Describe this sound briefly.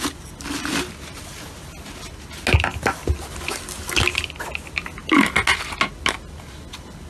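A hard plastic bottle and small items are handled and set down on a cloth-covered table.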